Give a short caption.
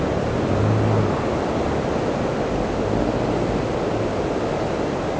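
Floodwater of the swollen Winooski River pouring over a dam spillway and churning below it: a steady, even rush of whitewater.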